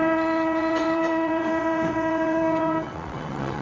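A tram's horn sounding one steady, unwavering note for about three seconds, then cutting off.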